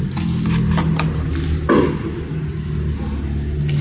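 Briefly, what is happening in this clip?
Unboxing handling of a Cardo Packtalk Bold Duo intercom set and its packaging.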